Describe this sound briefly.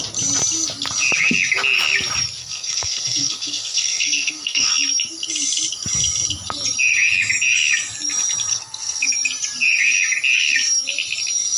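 Dense, high swiftlet chirping and twittering that goes on without a break, typical of the lure calls a swiftlet house plays from its tweeter speakers to draw edible-nest swiftlets.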